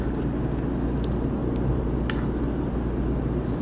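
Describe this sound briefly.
A steady low rumble.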